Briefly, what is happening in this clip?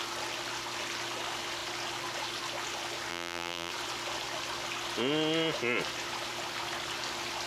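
Steady rushing background noise like running water.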